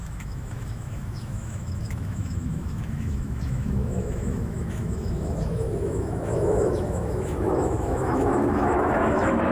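A distant engine approaching: faint at first, it grows steadily louder from about three and a half seconds in, over a low steady rumble.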